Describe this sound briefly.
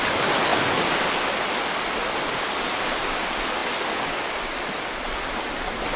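Ocean waves.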